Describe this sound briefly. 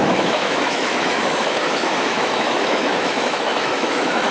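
Freight cars of a mixed freight train rolling past at close range, the wheels clacking steadily over the rail joints.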